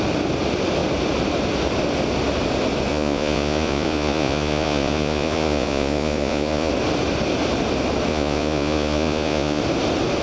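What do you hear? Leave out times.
Siemens-Halske Sh 14A seven-cylinder radial engine of a VL Viima II biplane running steadily in cruise flight, mixed with the rush of airflow over the wingtip-mounted microphone.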